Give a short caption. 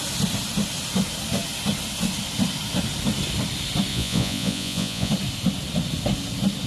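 GWR Small Prairie 2-6-2 tank locomotive No. 5541 pulling away with its train.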